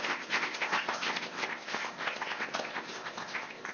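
Audience applauding: dense, irregular clapping from many hands.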